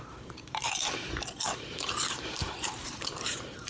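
A person chewing crisp plain potato chips, with irregular crunches starting just under a second in.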